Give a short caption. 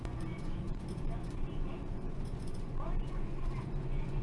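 A route bus under way, heard from inside the cabin at the front: its engine runs steadily with a low hum, alongside road noise.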